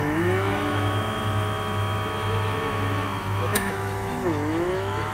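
Small electric motor of a handheld vacuum blackhead remover humming steadily; its pitch sags and recovers twice. A single sharp click sounds a little past the middle.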